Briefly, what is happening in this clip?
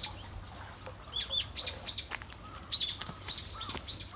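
Small birds calling, with repeated groups of short, high chirps throughout, over the faint running of water in a channel.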